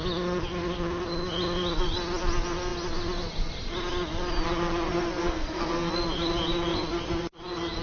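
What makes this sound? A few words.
bee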